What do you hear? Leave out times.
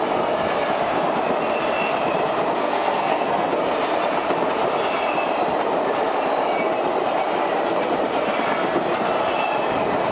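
Ringling Bros. and Barnum & Bailey circus train cars rolling past with steady, loud wheel-on-rail noise and clickety-clack over the rail joints.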